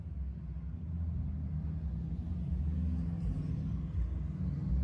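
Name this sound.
car traffic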